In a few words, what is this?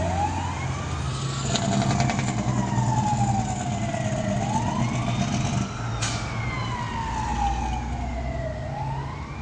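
fire truck siren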